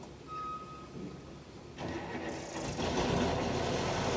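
An engine starts up about two seconds in and keeps running, getting louder, with a steady low hum under a broad rushing noise.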